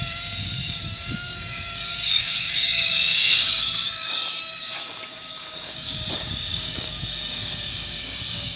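Zipline trolley running along its steel cable: a whirring hiss with a steady whine that falls slowly in pitch, loudest about two and a half seconds in. From about four and a half seconds in, footsteps crunch on a gravel path.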